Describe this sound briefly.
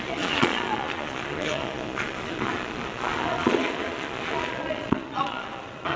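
Tennis balls struck by rackets in a doubles rally.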